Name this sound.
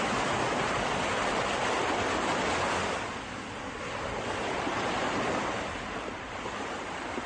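ocean waves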